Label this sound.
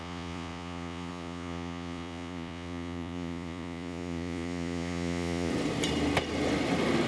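diesel railcar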